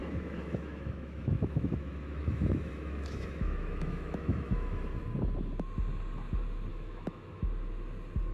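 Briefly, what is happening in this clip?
Diesel engines of mining machinery running steadily, with scattered knocks and clanks.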